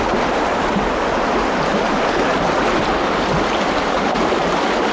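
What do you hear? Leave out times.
Shallow river water rushing steadily over a rippling riffle.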